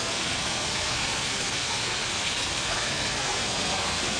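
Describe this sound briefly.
Water fountain's curtain of streams falling from overhead nozzles and splashing down, a steady, even hiss of falling water.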